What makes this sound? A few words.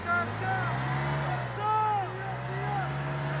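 car engine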